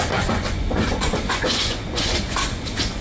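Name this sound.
handling noise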